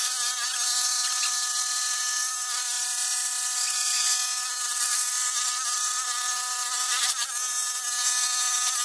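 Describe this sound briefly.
Scroll saw running and cutting a walnut blank.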